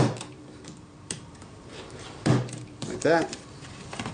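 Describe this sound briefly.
A knife cutting through a Kydex thermoplastic sheet by hand.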